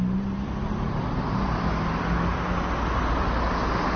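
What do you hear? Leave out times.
Street traffic: cars and a bus driving by, a steady hum of engines and tyres.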